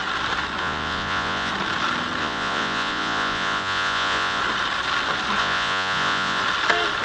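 Rain and tyre hiss on a wet road heard from inside a moving car, a steady noise with the engine running low underneath. About six and a half seconds in, a steady held tone of several pitches starts and keeps sounding.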